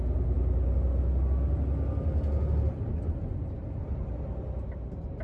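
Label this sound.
truck engine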